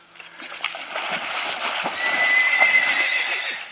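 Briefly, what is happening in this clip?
A horse wading through a shallow river.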